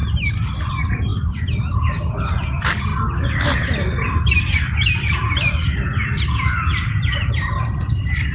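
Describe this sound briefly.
Many birds chirping and calling at once, a running chorus of short, overlapping high notes, over a steady low rumble.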